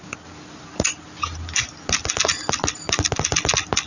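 Typing taps on a smartphone's on-screen keyboard: a single tap about a second in, then a quick, irregular run of sharp taps from about two seconds in.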